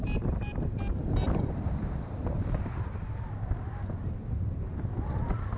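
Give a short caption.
Wind buffeting the microphone in paraglider flight.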